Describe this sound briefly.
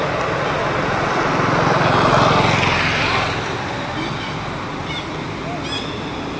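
A passing vehicle.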